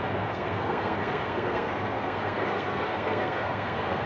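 Steady, even background room noise without speech, a low hiss-like rumble at moderate level.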